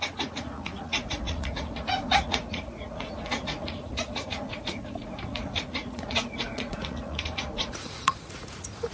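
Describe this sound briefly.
Tabby cat chattering.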